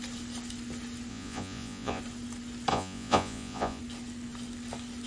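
Wooden spoon stirring toasted vermicelli, nuts and dates in butter in a stainless steel pan: a light sizzle with irregular scrapes and taps of the spoon against the pan, the loudest a little past halfway. A steady low hum runs underneath.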